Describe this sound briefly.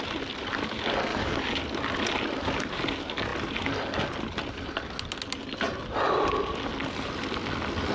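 Mountain bike riding along a dirt trail: continuous rolling and rushing noise, with scattered knocks and rattles as it goes over bumps.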